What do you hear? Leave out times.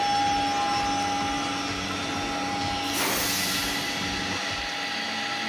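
Lyon Metro line C rack-railway train pulling into the platform and slowing to a stop, its electric drive humming and whining in a steady tone.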